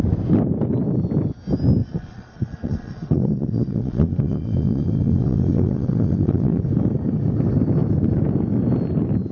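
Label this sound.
wind noise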